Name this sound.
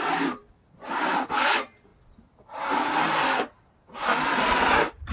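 wood scraping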